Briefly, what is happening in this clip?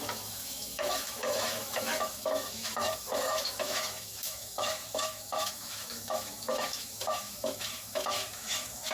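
Cumin seeds and dried red chillies sizzling in hot mustard oil in a nonstick wok, with a wooden spatula stirring and knocking against the pan.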